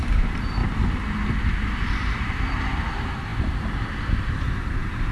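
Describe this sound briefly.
Road traffic passing.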